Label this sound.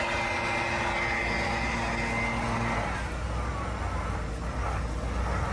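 truck engine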